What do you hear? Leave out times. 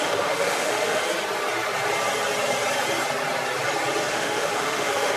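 CamVac CGV336-4 dust extractor running on both of its motors, a loud, steady rushing whine with a faint steady tone in it. Under it, a hand tool cuts a pen blank spinning on a wood lathe.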